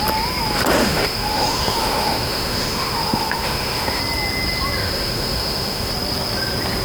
Hualong Ln., Yuchi Township, Nantou County - Birds singing
Birds singing
Zoom H2n MS+ XY
Nantou County, Puli Township, 華龍巷164號, 26 April